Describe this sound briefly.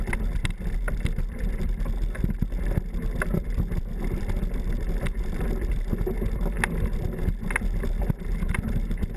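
Steady wind rush and rumble on a bike-mounted camera's microphone as a mountain bike rolls over a gravel and dirt trail, with scattered sharp knocks and rattles from bumps in the track.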